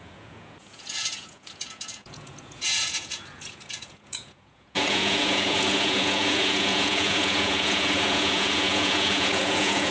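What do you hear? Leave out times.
Soaked rice rustling and splashing in its water as it is handled.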